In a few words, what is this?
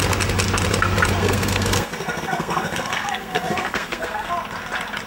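tracked vehicle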